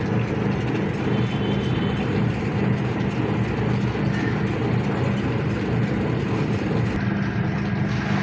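Electric washing machine motor running with a steady hum, most likely the spin dryer spinning washed clothes. Near the end, water is tipped from a plastic bucket.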